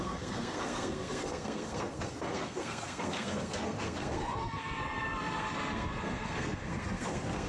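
Big Thunder Mountain Railroad mine-train roller coaster rolling along its steel track: a steady rumble with a quick run of clacks in the first half, then the wheels squealing in high, wavering tones from about halfway on.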